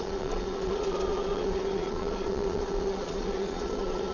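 Steady cabin noise of an Airbus A320 taxiing after landing, heard from inside the cabin: an even rushing hum with a steady mid-pitched whine running through it.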